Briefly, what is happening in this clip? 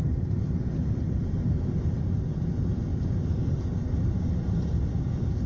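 Steady cabin noise of an Airbus A330-300 on final approach with flaps extended: a low rumble of jet engines and rushing air, heard through the fuselage.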